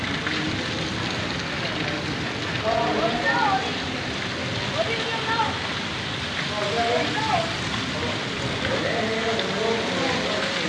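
Steady rain falling on the ground, an even hiss that runs on without a break. Faint voices come through now and then.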